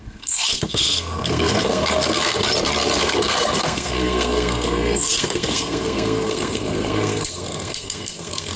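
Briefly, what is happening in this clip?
Beyblade Burst tops, Astral Spriggan and Guilty Longinus, spinning in a plastic stadium.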